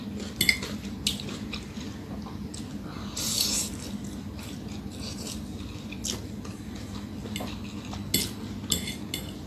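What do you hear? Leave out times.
Close-up mouth sounds of eating chow mein noodles: wet chewing and slurping of noodle strands. Now and then a metal fork clicks and clinks against a ceramic plate, a few times with a short ring. A low steady hum runs underneath.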